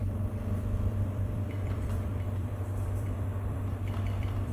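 Yuwell 7A-23D electric suction apparatus's pump motor running steadily with a low hum, pulling heavy suction through its twin 2.5-litre collection bottles and tubing.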